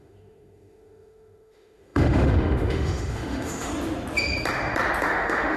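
Table tennis rally: a celluloid ball ticking sharply off paddles and the table, many quick taps over a steady hall noise that starts abruptly about one and a half seconds in.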